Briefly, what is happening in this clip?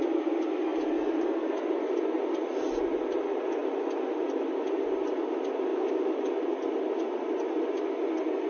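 Steady road and engine noise heard from inside a moving car's cabin.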